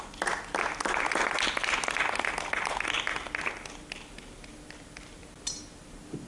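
Audience applauding: a few scattered claps that thicken about half a second in and die away about three and a half seconds in.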